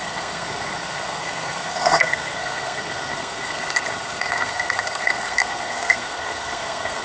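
A Steller's jay lands on a weathered wooden log with one sharp thump about one and a half seconds in. It follows with a run of light taps and scratches on the wood as it hops about and picks up food.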